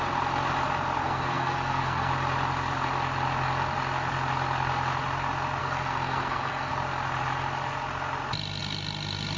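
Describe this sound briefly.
Farm tractor's diesel engine running steadily under load while pulling a disc plough through dry soil.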